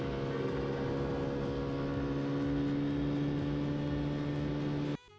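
Motor scooter engine running at a steady cruise, with wind and road noise over it. It cuts off abruptly near the end.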